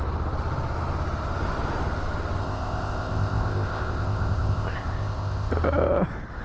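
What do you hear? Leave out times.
Honda 400X motorcycle's parallel-twin engine running steadily under way, with wind and road noise.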